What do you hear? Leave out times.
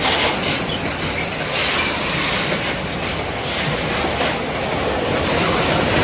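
Freight train of tank wagons passing close by: a continuous rumble of steel wheels on rail with clattering over the rail joints, swelling and easing as the wagons go by.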